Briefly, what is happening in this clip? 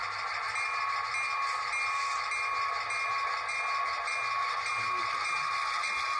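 Sound-equipped model diesel locomotive moving slowly on track, its onboard speaker playing a steady diesel engine sound.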